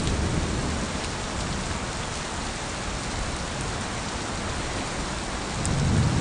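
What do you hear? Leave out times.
City street ambience in a heavy snowstorm.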